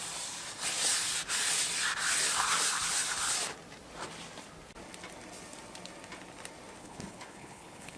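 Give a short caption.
Paper towel rubbing finish into the inside of a turned wooden bowl.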